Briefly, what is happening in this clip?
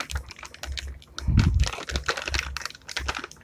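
Clear plastic bag crinkling and rustling as a pork chop is worked around in seasoned flour inside it.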